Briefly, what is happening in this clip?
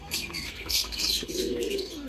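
Several caged domestic pigeons cooing at once, their low, rolling calls overlapping continuously, with frequent rustling and clicks from the birds moving about.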